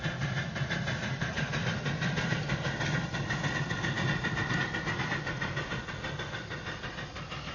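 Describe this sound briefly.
1-inch-scale live steam locomotive running with rapid, even exhaust beats and its wheels rolling on the rails.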